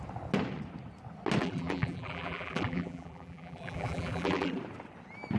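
Aerial fireworks shells bursting: a string of sharp bangs at irregular intervals, about one every second, some in quick pairs.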